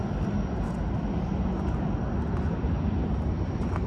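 Steady low engine drone of a passenger hydrofoil speeding across the lake.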